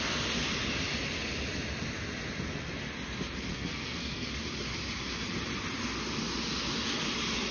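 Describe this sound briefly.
Locomotive-hauled passenger train passing close by, its wheels rumbling on the rails.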